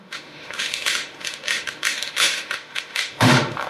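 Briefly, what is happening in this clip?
Dayan Guhong v1 3x3 speedcube being turned fast: bursts of rapid plastic clicks and clacks from the layers turning, with short pauses between bursts.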